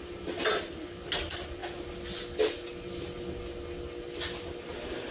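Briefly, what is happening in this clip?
Auto shop ambience: a steady hum with a few sharp knocks and clanks scattered through.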